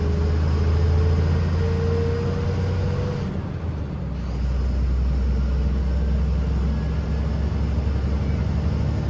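Bus's diesel engine heard from the driver's cab, pulling under load with a whine rising gently in pitch. About three seconds in, the sound drops away briefly as a gear is changed, then the engine pulls on steadily.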